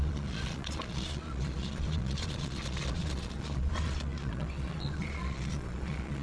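Close-up mouth and eating noises of someone eating cornstarch: scattered small clicks and crunches over a steady low rumble.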